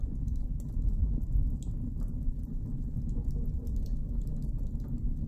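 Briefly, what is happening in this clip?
Campfire of burning coals crackling: scattered small pops and snaps over a steady low rumble.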